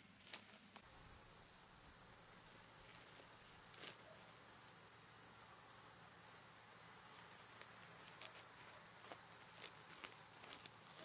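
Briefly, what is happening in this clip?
Loud, steady, high-pitched drone of insects in an orchard.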